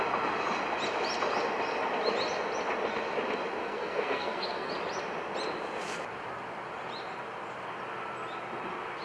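Distant running noise of the Kiya 141 diesel track-inspection train, fading away about five and a half seconds in, with birds giving short, rising chirps again and again.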